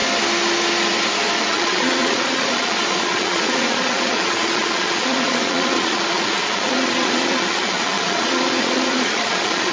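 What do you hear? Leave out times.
VersaLaser laser cutter at work cutting foam board: a steady rush of air from its fume filter, with the carriage's stepper motors humming in short tones that change pitch each time the head moves to trace another line.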